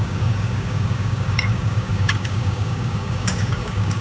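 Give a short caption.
Steady low hum of a kitchen fan running.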